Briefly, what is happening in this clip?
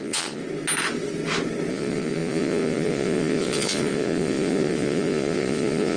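Cross-peen hammer striking a steel knife blank on an anvil to flatten it, in quick runs of blows with single strikes between. Under it runs a steady low roar from the lit forge.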